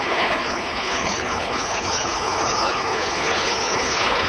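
Jet engines of an airliner on landing approach: a steady drone with a layer of faint whining tones, holding even throughout.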